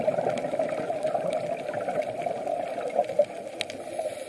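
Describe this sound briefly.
Scuba diver's exhaled breath bubbling out of the regulator, heard muffled through an underwater camera housing: two long gurgling surges with a quieter pause between them, and a few faint clicks.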